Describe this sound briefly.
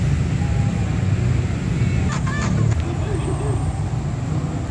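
Indistinct murmuring voices over a steady low rumble.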